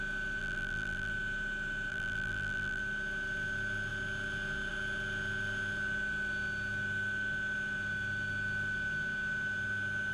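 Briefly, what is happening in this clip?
MD500 helicopter's turboshaft engine and rotor running steadily, heard inside the cockpit during the approach to land on a boat's helideck.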